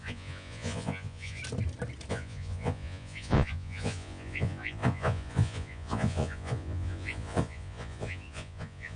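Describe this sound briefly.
Three-week-old Japanese quail chicks calling softly and moving about in a brooder, with many small clicks and taps through the whole stretch.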